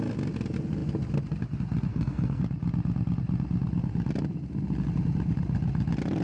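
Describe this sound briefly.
Yamaha Bolt 950's air-cooled V-twin running through a custom slip-on exhaust with a deep, heavy bass note, blipped on the throttle again and again.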